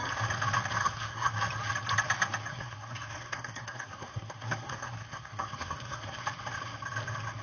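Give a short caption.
Steady rush of wind and water on board a sailboat under way, with a constant low hum.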